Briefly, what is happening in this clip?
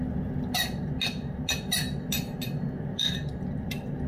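A cat eating fried chicken from a hand-held dish, with scattered sharp clicks and clinks as a metal knife works the meat in the dish, over a steady low hum.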